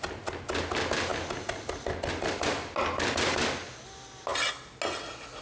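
Chef's knife chopping fresh cilantro on a wooden cutting board: a quick run of knife strokes for about four seconds, then two single knocks near the end.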